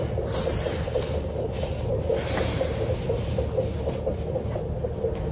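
A woman in labor breathing through a contraction: a few slow, airy breaths, heard over a faint steady hum.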